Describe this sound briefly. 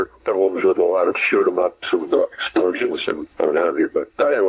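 A man talking over a telephone line, his voice thin and narrow as on a phone call.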